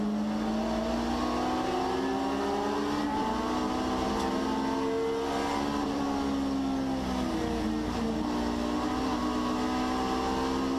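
BMW E30 M3 race car's S14 naturally aspirated four-cylinder engine under hard acceleration on track, heard from inside the cockpit. Its note climbs steadily, falls away for a couple of seconds past the middle, then climbs again near the end.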